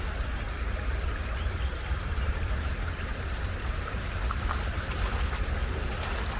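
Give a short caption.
Shallow river running over a stony riffle: a steady rushing of water, with a steady low rumble underneath.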